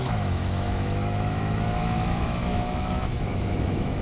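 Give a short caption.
Honda Grom's 125cc single-cylinder engine accelerating hard.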